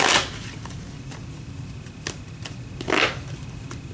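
A tarot deck being shuffled by hand: two short rustling bursts of cards, one at the start and another about three seconds in, with a few faint card ticks between.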